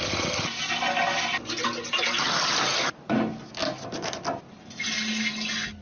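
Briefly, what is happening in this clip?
Liquid pouring, sloshing and draining inside the steel fuel tank of a Ural M63 motorcycle as it is cleaned out. It comes in several separate runs with short breaks and knocks between them.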